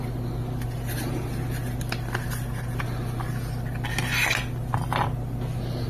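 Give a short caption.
Sharp plastic clicks and scrapes from a Samsung voice remote being handled while AAA batteries are fitted into its battery compartment. The clicks come in several short clusters.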